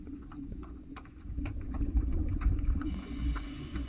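Underwater sound picked up by a diving camera in its housing: a low rumble of moving water with scattered sharp clicks and crackles. About three seconds in comes a brief hiss of a diver breathing in through a scuba regulator.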